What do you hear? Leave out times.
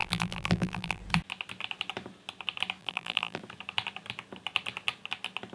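Continuous fast typing on a Fantech Maxfit61 mechanical keyboard in a Tofu60-style acrylic case, fitted with KTT Kang White V3 linear switches lubed with Krytox 205g0: a dense run of keystrokes with the 'marbly pop' sound profile.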